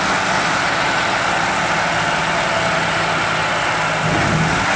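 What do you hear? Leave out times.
Two John Deere 5310 tractors' three-cylinder diesel engines running steadily under heavy load as they pull against each other, rear tyres spinning in loose soil.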